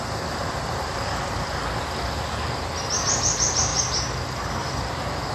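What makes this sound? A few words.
insect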